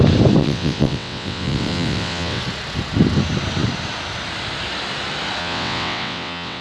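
Diesel engine of a Mercedes Actros recycling truck running as the truck pulls away, a steady hum. Irregular low buffets of wind or handling on the microphone come over it in the first second or so and again about three seconds in.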